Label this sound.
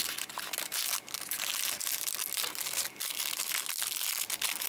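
paper bag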